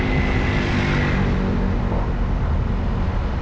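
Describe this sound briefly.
A car driving through city traffic: steady low road and engine rumble.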